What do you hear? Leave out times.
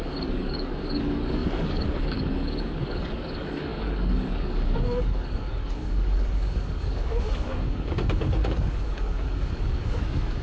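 Jeep Wrangler JL Rubicon driving over rough trail.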